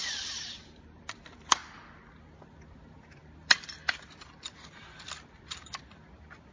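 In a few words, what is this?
power drill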